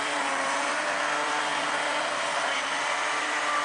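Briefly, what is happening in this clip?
Electric chainsaw running and cutting through thin poles.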